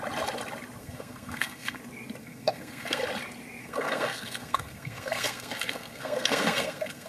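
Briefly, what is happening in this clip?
Shallow river water trickling and lapping around rocks close by.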